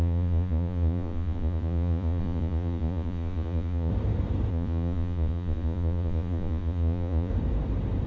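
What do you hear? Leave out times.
Steady road noise inside a moving car: tyre and engine drone heavy in the low end, with a steady hum running through it.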